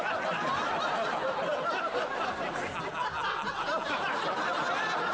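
Many people laughing and chuckling together, a continuous dense wash of laughter with overlapping voices.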